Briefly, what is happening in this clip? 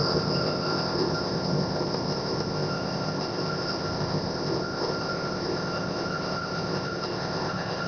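iFly indoor skydiving vertical wind tunnel running at flying speed: a loud, steady rush of air and fan noise with a constant high whine on top.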